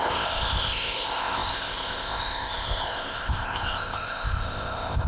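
Propel Cloud Rider quadcopter's small electric motors and propellers whining as it lifts off and hovers, several tones wavering in pitch as the throttle changes. Wind buffets the microphone in low gusts.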